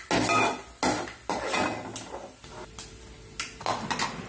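Steel spoon clinking and scraping against a bowl as fried coconut pieces are scooped in, with about half a dozen sharp clinks spread over a few seconds.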